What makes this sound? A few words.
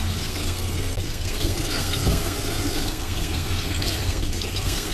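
water tap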